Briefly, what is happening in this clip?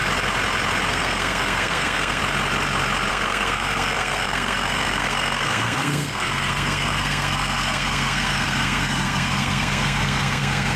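Ford 6.0 L Power Stroke V8 turbo-diesel idling steadily while it warms up after a cold start.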